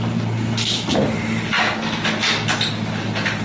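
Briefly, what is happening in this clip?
Ragdoll kittens scampering and pouncing on a rug as they chase wand toys: a string of short, irregular scuffs and rustles over a steady low hum.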